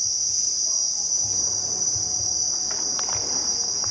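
A steady, high-pitched chorus of trilling insects, with a few faint ticks in the second half.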